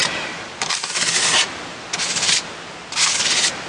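A spatula scraping gesso across a stencil on cardstock, in about four separate strokes roughly a second apart.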